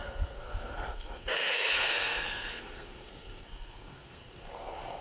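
One breathy exhale close to the microphone, lasting under a second, about one and a half seconds in, over a faint steady insect chirring.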